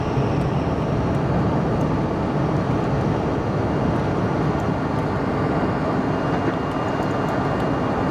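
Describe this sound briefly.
Bombardier CRJ-700's two rear-mounted General Electric CF34 turbofans at takeoff thrust, heard inside the cabin as a loud, steady rush through the liftoff and initial climb.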